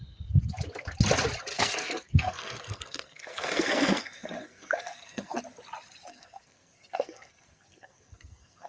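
Water splashing and sloshing around a small wooden boat: loud rushes of splashing in the first few seconds, then lighter scattered splashes and trickles.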